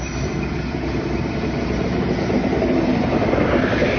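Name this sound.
train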